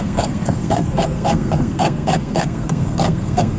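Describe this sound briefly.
Knife chopping red onion on a wooden chopping board.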